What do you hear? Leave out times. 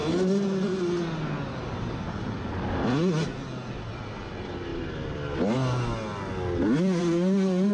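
Dirt bike engine heard from an on-board camera, its pitch climbing and dropping again and again as the rider accelerates, shifts and backs off around a motocross track, with wind rushing over the microphone.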